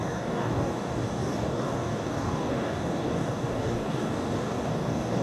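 Steady rushing hum of a stationary EMU500 electric multiple unit, its air-conditioning and auxiliary equipment running while it stands at the platform.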